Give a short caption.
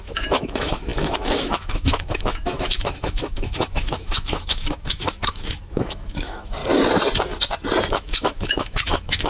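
Close-miked eating of enoki mushrooms and meat from a spicy soup: continual wet chewing clicks and smacks.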